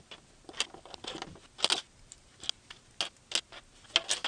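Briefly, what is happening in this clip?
LEGO pieces being handled and snapped together: irregular small plastic clicks, rattles and scrapes as bricks are picked out of a loose pile and pressed onto each other, with a few sharper clicks standing out.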